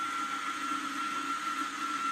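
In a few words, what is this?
coffee grinder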